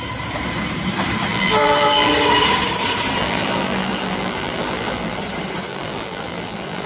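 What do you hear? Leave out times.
KAI diesel locomotive and passenger coaches passing close, the wheels rumbling and clattering over the rails.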